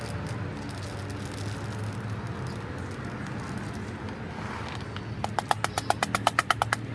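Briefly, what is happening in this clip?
A kitten crunching dry kibble from a bowl, with small scattered clicks, over a steady low background rumble.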